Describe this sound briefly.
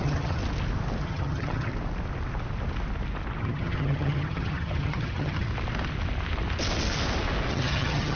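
Cumbre Vieja volcano erupting as lava fountains from its vent: a steady, deep rumble with dense crackling.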